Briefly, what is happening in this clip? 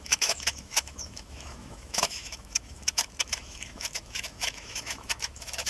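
Two cats eating from a plastic dish, with an irregular run of small clicks and crunches throughout.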